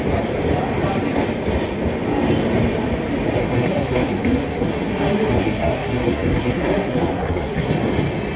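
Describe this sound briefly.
Mumbai Saket SF Express coaches rolling past close by as the train pulls out, wheels rumbling and clicking steadily over the rails.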